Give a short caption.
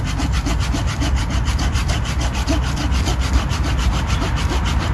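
Hand saw cutting a V-notch into a wooden pole in quick, steady back-and-forth strokes.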